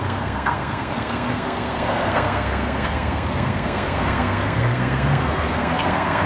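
Steady low rumble and hiss in the background, with a few faint clicks.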